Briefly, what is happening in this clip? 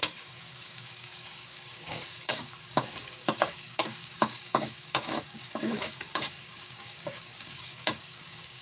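Chopped onion, garlic and tomato sizzling faintly in a metal wok.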